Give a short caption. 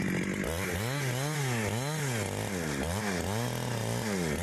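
Husqvarna 365 two-stroke chainsaw cutting into a tree trunk at high revs. The engine speed sags and picks up again and again as the chain bites into the wood.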